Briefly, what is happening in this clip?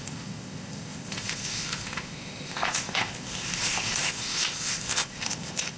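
Sheets of paper and cardstock being handled and leafed through, with sharp crackles and rustles as pages are lifted and flipped.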